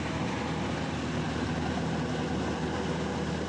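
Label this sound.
tractor engine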